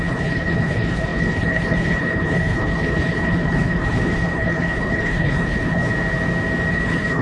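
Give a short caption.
Tour helicopter in cruise flight, heard from inside the cabin: a steady engine and rotor drone with a constant high-pitched whine over it.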